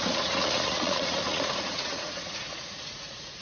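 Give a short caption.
Charcoal hammer crusher running: a steady electric-motor hum under a hissing, rattling grind as charcoal lumps are smashed to powder, with a few sharp knocks.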